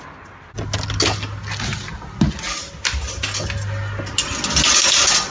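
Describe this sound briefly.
Indoor movement and handling noise: knocks, rustling and footsteps as someone comes in through a door and walks through the house.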